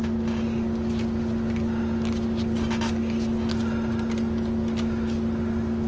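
Steady electrical-sounding hum holding two even tones, with faint scattered rustles and light clicks of paper and gloved hands being handled.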